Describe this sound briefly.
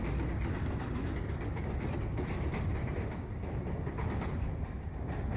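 EXO commuter train, a Bombardier ALP-45DP locomotive running on its diesel engines and hauling bi-level coaches, passing over a steel railway bridge with a heavy rumble.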